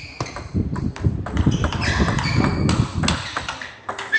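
Table tennis serve and rally: a quick run of sharp clicks as the ball strikes the rackets and the table, with a few short shoe squeaks on the court floor.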